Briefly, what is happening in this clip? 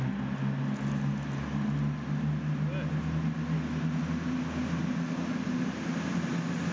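Class 220 Voyager diesel-electric unit pulling out of the platform and passing close by, its underfloor diesel engines running under power. A high whine over the engine note holds.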